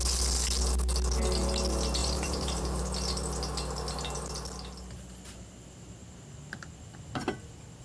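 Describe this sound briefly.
Milkfish frying in hot oil, sizzling and crackling over a steady low hum.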